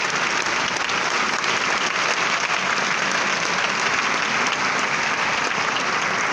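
Theatre audience applauding steadily, dying down near the end.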